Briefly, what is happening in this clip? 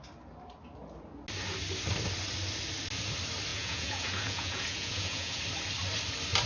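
Kitchen tap running into a sink as vegetables are washed.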